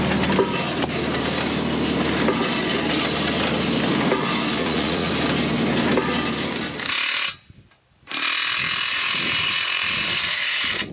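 Tractor engine running steadily under the hydraulic post driver, with a few faint knocks. It cuts off about seven seconds in, and after a short break a different steady hiss runs for about three seconds before stopping abruptly.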